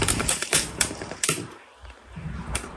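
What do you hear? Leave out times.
Handling noise.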